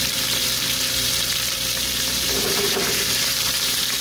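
Thin swordfish steaks sizzling steadily in hot olive oil with sliced garlic in a frying pan. Near the end a metal spatula is slid under one steak to turn it.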